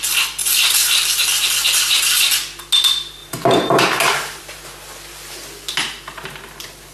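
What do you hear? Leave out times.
Plastic spatula stirring and scraping a dry sugar-and-baking-soda powder in a porcelain bowl.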